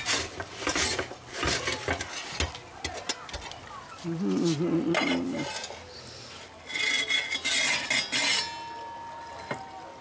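Metal pizza peel scraping and clinking on the oven floor and against a ceramic plate as a pizza is drawn out and slid onto the plate: a run of sharp clinks and scrapes at the start, then another cluster a little before the end.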